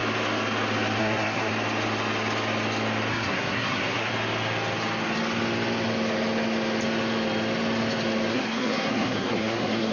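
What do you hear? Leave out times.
John Deere 8100 tractor's six-cylinder diesel engine running steadily under load, pulling a disk ripper through the ground, heard from inside the cab.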